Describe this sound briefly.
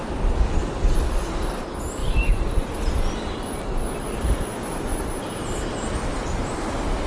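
Outdoor ambience: a steady rushing noise with a strong low rumble, and birds chirping high above it.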